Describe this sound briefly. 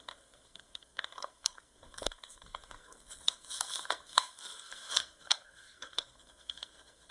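A toy's plastic blister pack and cardboard backing being pried and pulled open by hand: irregular crinkling and crackling of the plastic.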